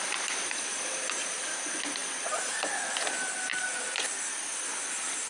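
A metal spoon-fork clicking and tapping against a thin plastic cup as it chops boiled eggs: about ten sharp, irregular clicks. Behind it runs a steady high-pitched insect drone.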